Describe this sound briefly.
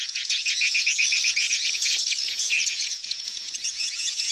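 Swallows twittering: a dense, fast stream of chirps and warbles.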